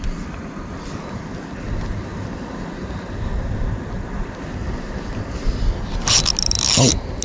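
A spinning reel and rod handled close to the microphone during a retrieve, quiet for most of it. Near the end comes a sudden run of rattling, clicking handling noise as a fish strikes and the hook is set, followed by a short exclamation.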